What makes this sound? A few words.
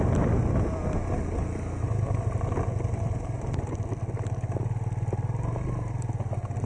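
vehicle engine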